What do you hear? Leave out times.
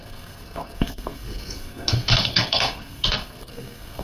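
Typing on a computer keyboard: several short runs of keystroke clicks with pauses between them.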